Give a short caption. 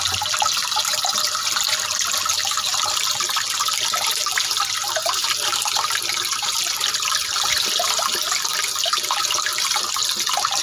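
Water running steadily into a pond tank, a continuous pouring sound that does not change.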